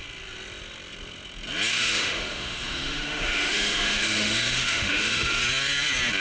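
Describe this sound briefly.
Off-road dirt bike engine revving up and down as the bike is ridden. The pitch drops and climbs again and again.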